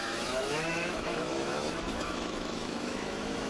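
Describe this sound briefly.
Several small two-stroke moped engines running and revving, their pitches rising and falling and crossing one another.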